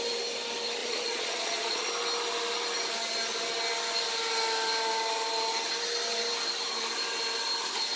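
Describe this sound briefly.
Bissell PowerForce Compact (model 1520) bagless upright vacuum running steadily while being pushed back and forth across a hard floor. Its motor gives a constant whine over a rushing airflow.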